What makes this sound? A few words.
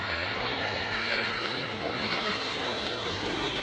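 jet airliner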